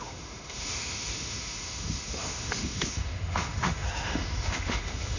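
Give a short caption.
Open-air ambience over a steady low rumble.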